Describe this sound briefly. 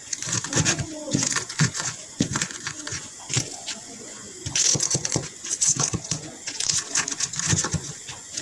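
Wooden pestle crushing and grinding chilies, garlic and salt in a wooden mortar for sambal: irregular crunching and scraping strokes in uneven bursts, the ingredients hard to break down.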